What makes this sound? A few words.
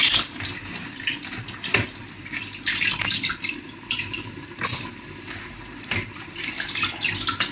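water tap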